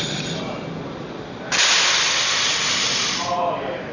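Compressed air hissing from a small hand-operated air valve on a spring-return pneumatic rotary actuator. It starts sharply with a click about two seconds in, runs for about a second and a half and then stops.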